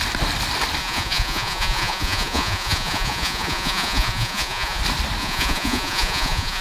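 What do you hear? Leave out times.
Splashing of a swimmer's arm strokes in pool water, with short irregular splashes over a steady low rumble of wind-like noise on the microphone.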